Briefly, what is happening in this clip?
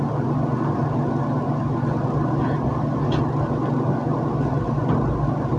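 A steady low hum with a faint noise haze above it, unchanging throughout.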